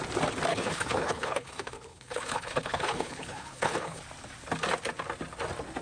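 Bulldozer pushing dirt and stone, with dense crunching and cracking of soil and rock under the blade and tracks over the engine's low running hum.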